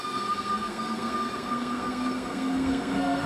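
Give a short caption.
Rhaetian Railway passenger train with an electric locomotive pulling out and accelerating, a low motor hum rising steadily in pitch.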